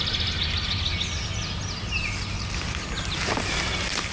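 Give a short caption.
Wild birds chirping and calling over quiet woodland background noise, with a few sharp crackles of dry leaf litter and twigs.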